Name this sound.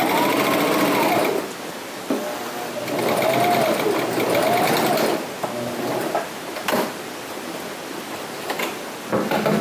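sewing machine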